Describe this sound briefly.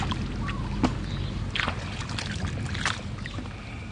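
Muddy water sloshing and lapping in a shallow pool as people wade in it, with a few short, sharp splashes scattered through.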